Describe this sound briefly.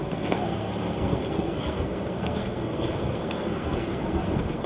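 Jeep driving slowly up a dirt and gravel forest road: engine running at low revs under a steady crunch of tyres on stones.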